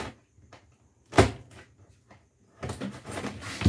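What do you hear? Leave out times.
Hands handling the taped lid of a large shipping box. A series of separate knocks and taps.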